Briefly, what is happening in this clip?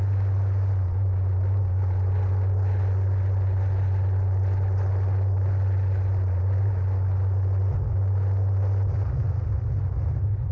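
Yamaha XJ900N inline-four motorcycle running at speed, under a heavy, steady low rumble from wind on the microphone.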